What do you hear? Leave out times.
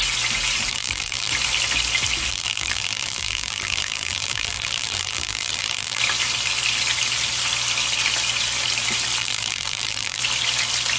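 Cubes of steak frying in hot oil in a skillet: a steady sizzle and crackle.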